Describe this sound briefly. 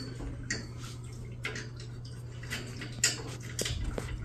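Scattered small metal clicks and taps as screws and hardware are handled and fitted into a metal bakers rack's frame during assembly.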